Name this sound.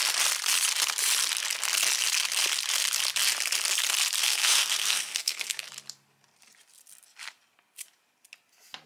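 plastic packaging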